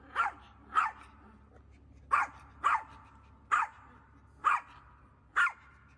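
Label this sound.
dog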